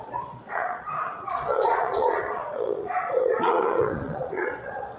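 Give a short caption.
Dogs in a shelter kennel block barking without pause, many barks overlapping, with yips and whimpers among them.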